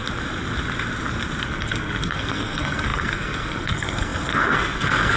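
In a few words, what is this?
fire hose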